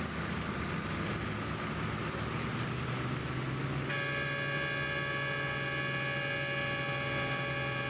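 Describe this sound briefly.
Farm tractor engine running steadily under load while pulling a weight-transfer sled.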